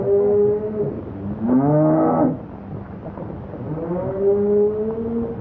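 Cattle mooing: four drawn-out calls in two pairs, each pair a long call rising in pitch followed by a shorter, stronger one. A steady low hum runs underneath.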